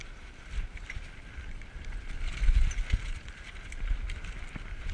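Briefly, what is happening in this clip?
Diamondback Recoil 29er mountain bike ridden over a rocky dirt trail: knobby tyres hissing and crunching on gravel, with scattered clicks and knocks as the bike rattles over rocks. Wind buffets the microphone in a low rumble that swells and fades several times.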